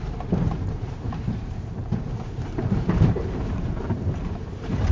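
Cabin noise inside a 2009 Subaru Forester climbing a steep, rocky dirt hill: a low, uneven rumble with scattered knocks and jolts as the body and suspension go over rocks and ruts. The heaviest knock comes about three seconds in.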